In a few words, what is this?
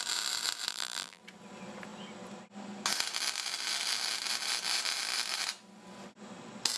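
grinder and welder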